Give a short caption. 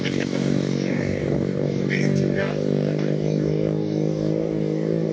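Small motorcycle engine running steadily, its pitch drifting slowly up and down.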